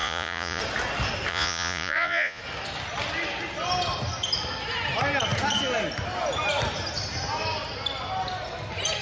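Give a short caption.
A basketball being dribbled on a hardwood gym floor, with sneakers squeaking as players run and cut, under indistinct chatter from people in the gym.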